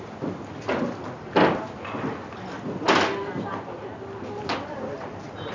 Yorkshire Sculpture Park, West Bretton, UK - Entrance to the Yorkshire Sculpture Park
Sitting above the entrance to the Sculpture Park, you can hear some strange metallic sounds as people walk over the metal grating that covers the path.
Recorded on zoom H4n
Used audacity's low-pass filter at 100Hz to reduce wind noise.
1 February 2015, 14:38